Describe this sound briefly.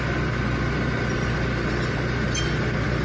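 Crawler bulldozer's diesel engine running at a steady speed.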